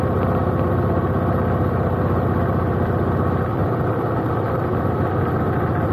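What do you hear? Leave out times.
Cruiser motorcycle engine running steadily at a constant road speed, heard from the bike itself.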